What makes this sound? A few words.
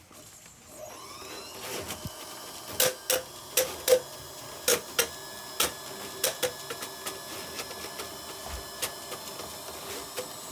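drain rodder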